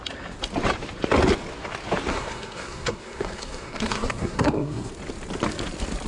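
Mountain bike rattling and clattering over a rocky trail, irregular knocks from the frame and handlebars as the wheels hit stones, with a low wind rumble on the handlebar-mounted microphone.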